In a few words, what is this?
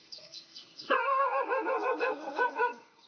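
dog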